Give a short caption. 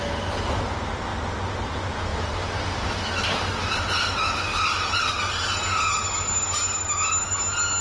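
KiHa 40 diesel railcar idling with a steady low engine hum.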